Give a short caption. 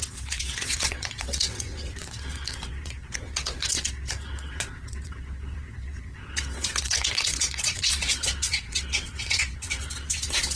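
Candy wrapper crinkling and tearing as it is handled and opened, in irregular bursts of sharp crackles.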